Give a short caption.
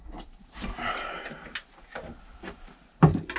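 Light handling noises from hands working at a wall with a fan and pencil.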